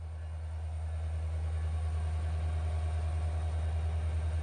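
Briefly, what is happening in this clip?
Diesel freight locomotive sounding its air horn in two long blasts.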